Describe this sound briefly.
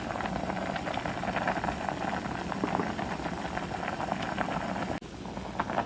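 A wooden spoon stirring salt into a stainless steel pot of water, with light clinks against the pot.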